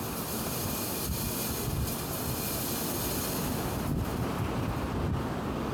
A protective fence was mounted around a very slow going construction site. On windy days the fence ripples and rattles along its posts and sounds like a thousand chimes echoing.
Eastern Ontario, Ontario, Canada